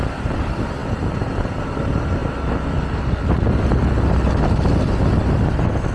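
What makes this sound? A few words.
vehicle horn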